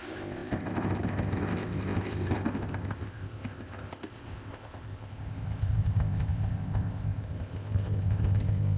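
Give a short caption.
Vermeer stump grinder's engine running steadily.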